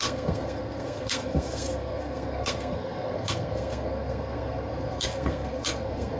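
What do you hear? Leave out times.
Sharp snips of cutters through the wired stems of artificial flowers, about seven in all and spaced irregularly, over a faint steady hum.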